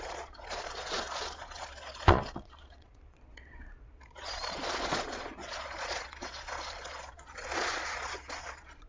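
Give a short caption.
Clear plastic bag crinkling and rustling in several bursts as it is pulled off an LED grow light panel.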